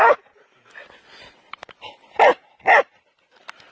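A dog barking three short times: once at the start, then twice in quick succession about two and a half seconds in.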